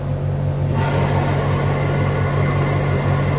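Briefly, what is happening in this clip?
Front-loading washing machines running together, their drum motors humming steadily as laundry tumbles.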